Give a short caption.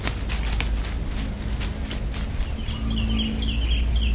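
A quick series of light clicks.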